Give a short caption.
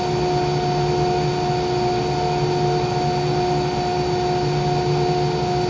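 Cabin sound of a McDonnell Douglas MD-90's rear-mounted IAE V2500 turbofans at taxi power: a steady whine of several held tones over a low, pulsing hum.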